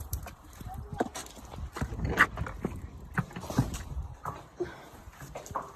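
Pony hooves knocking irregularly on a concrete walkway, mixed with footsteps and low thuds.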